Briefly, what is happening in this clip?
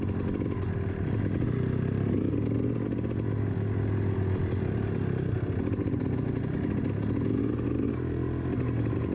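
Dirt bike engine running steadily at trail-riding speed, with small rises and falls in throttle.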